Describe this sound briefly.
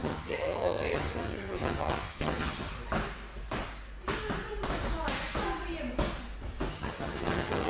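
Boxing gloves smacking against focus mitts in a repeated one-two punching drill, many sharp hits echoing in a large hall, with voices talking underneath.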